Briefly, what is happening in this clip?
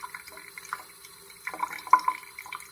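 Thin stream of tap water splashing over a wet parakeet's feathers and the hand holding it, spattering irregularly into the sink.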